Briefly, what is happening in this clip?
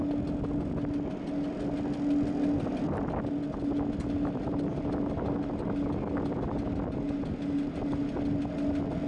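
A 1960 standard streetcar running on the rails, heard from inside the driver's cab: a steady drive hum over wheel and track rumble.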